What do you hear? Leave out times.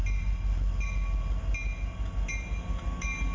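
Freight train passing.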